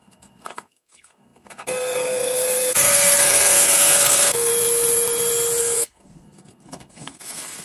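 A small electric motor appliance running with a steady whine over a loud hiss for about four seconds. Its pitch steps up and then down at two abrupt cuts, and it stops suddenly.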